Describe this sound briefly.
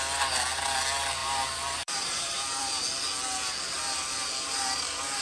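Power saw running and cutting wood, its pitch wavering up and down.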